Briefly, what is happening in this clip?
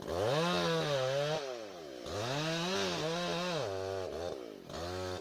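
Two-stroke chainsaw cutting into a casuarina trunk.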